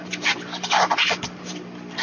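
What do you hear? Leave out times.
Cardstock being unfolded and handled: short, irregular rustles and scrapes as the sheets slide against each other and the cutting mat.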